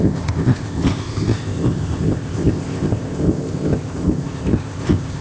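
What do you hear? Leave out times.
Car interior noise: a steady low hum with road and wind noise.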